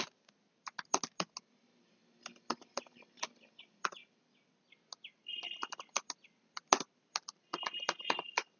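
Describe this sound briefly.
Computer keyboard typing: irregular clicking keystrokes, in quick runs with pauses.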